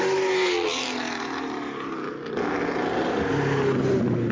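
Classic Jaguar with a burble (pops-and-crackles) exhaust tune driving off: the engine note swells and falls in the first second, then climbs again, and the first exhaust pops crackle right at the end.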